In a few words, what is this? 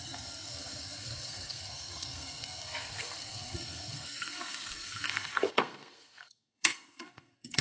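boiling water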